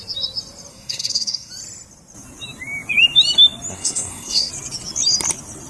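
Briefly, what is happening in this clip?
Recorded birdsong: several birds chirping in short, quick calls that rise and fall in pitch.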